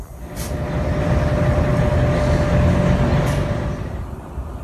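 Diesel locomotive engine running, its rumble swelling over the first second or so and staying loud with a steady whine before easing near the end. Short hisses of compressed air come about half a second in and again near the end.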